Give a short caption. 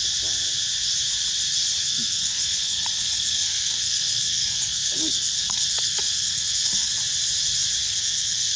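Steady, high-pitched chorus of insects buzzing continuously, with a couple of faint ticks.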